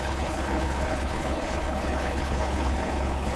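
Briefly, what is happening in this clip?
A John Deere 2025R compact tractor's three-cylinder diesel engine running steadily as the tractor drives across grass.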